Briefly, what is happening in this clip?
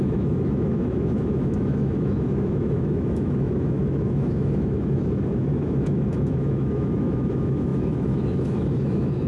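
Steady cabin noise of an Airbus A220-300 in flight, heard from a window seat: the low, even rush of its Pratt & Whitney PW1500G geared turbofans and the airflow, with a faint steady whine above it.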